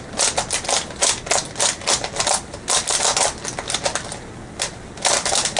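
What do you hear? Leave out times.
Plastic stickerless speed cube being turned rapidly by hand: quick runs of clicking, clacking turns.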